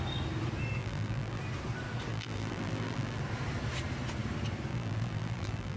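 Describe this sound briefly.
Steady low hum over a constant background noise, with a few light, sharp clicks as hands handle copper tubing and wiring around a refrigerator compressor.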